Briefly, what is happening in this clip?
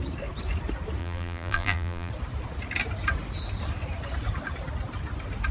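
A steady, high-pitched insect drone.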